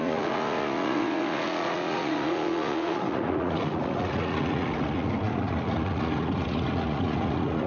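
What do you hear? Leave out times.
A drag car's engine revved up and held at high revs during a burnout while its rear tyres spin.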